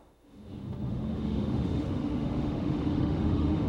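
Steady low rumble of a car driving, heard from inside the cabin, starting about half a second in.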